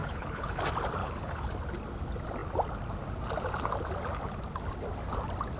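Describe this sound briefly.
Small waves lapping and gurgling against seawall rocks over a steady low rumble, with scattered light clicks and splashes.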